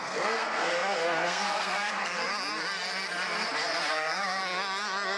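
Several motocross bikes' engines revving hard on a dirt track, their pitch repeatedly rising and falling as riders open and close the throttle and change gear.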